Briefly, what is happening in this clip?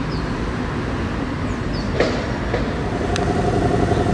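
A motor vehicle engine runs with a steady low rumble.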